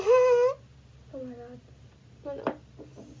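A high, meow-like cry about half a second long, then a shorter call that drops in pitch. A few brief murmurs and a sharp click follow near the end.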